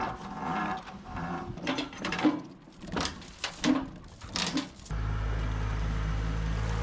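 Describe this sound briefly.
A run of short, irregular noises.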